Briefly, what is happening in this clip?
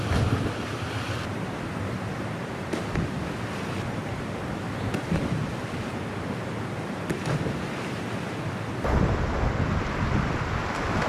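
Steady rushing of a small waterfall and river cascade, with a few short splashes.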